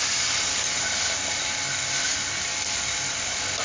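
Steady background hiss with a faint low hum, and a single small click about three and a half seconds in as a hand handles the airsoft gun.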